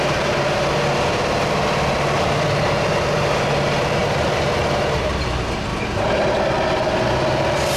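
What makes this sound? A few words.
truck engine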